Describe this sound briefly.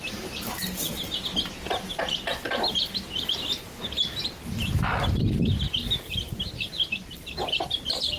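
Domestic hen clucking softly while her chicks peep almost without pause in high, quick cheeps.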